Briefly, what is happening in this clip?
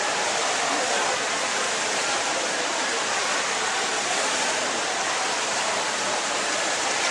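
Steady rushing hiss of pool water, heard through an underwater camera moving along with a swimmer.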